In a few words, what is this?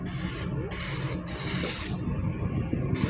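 spray gun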